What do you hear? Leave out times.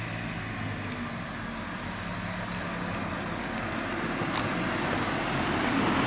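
A car driving up the road toward the listener.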